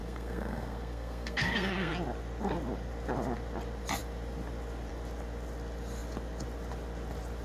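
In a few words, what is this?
dog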